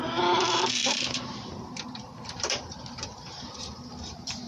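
Domestic hen giving a short pitched call in the first second or so, followed by a few light clicks and taps.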